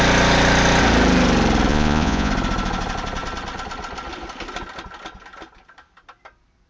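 Briggs & Stratton 5,550-watt portable generator engine running steadily, then switched off about half a second in. It winds down with falling pitch and slowing firing strokes, fading out and stopping about six seconds in. This ends a test run in which the engine ran well on fuel fed through a newly fitted inline fuel filter.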